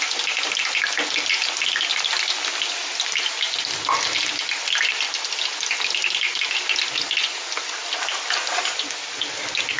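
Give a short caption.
Striped-peeled eggplant halves frying in hot oil in a pan: a steady sizzle thick with fine crackling pops.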